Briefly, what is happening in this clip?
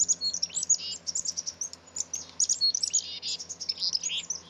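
Black-capped chickadees chirping and calling in quick high notes, almost without pause.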